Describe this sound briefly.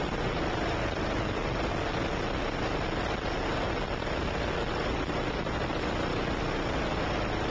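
9 hp go-kart engine running at racing speed, heard loud from on board the kart, its pitch rising and falling again and again as the throttle is opened and lifted, over a steady dense hiss.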